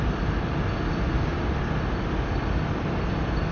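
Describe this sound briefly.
Cabin noise of a Dennis Dart SLF single-deck bus on the move, heard inside the saloon: a steady rumble of engine, transmission and road noise.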